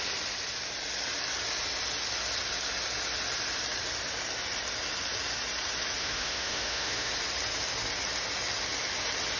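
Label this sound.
frying food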